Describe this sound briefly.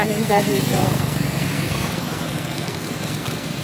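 A motor vehicle's engine running by on the road, its sound slowly fading away, over outdoor street noise.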